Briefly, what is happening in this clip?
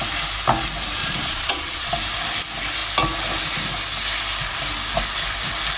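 Chopped onion sizzling in hot oil in a stainless steel sauté pan, stirred with a wooden spoon that scrapes and knocks against the pan.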